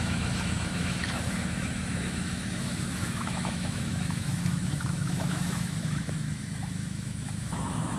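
A steady low rumble throughout, with a few faint ticks. Near the end comes soft splashing as someone wades through a shallow, muddy pond.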